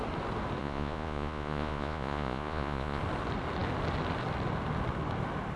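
Honda Vario 125 scooter's single-cylinder engine running at a steady cruise while riding, mixed with wind and road noise.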